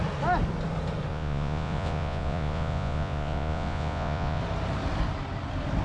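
Mitsubishi L200 pickup's engine running steadily under load as the truck is pulled forward through deep snow on a tow strap. A faint steady whine joins about one and a half seconds in.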